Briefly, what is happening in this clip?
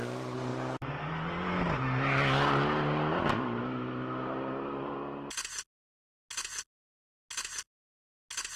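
Rally car engine revving hard and climbing through the gears as the car approaches and passes, its pitch rising and dropping back at each shift.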